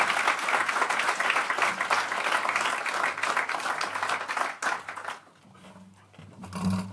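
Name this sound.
applause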